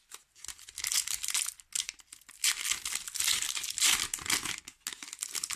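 Foil wrapper of a Pokémon trading-card booster pack being torn open and crinkled by hand. It sets in about half a second in as a rapid crackly rustle and is loudest in the middle, as the foil is pulled apart.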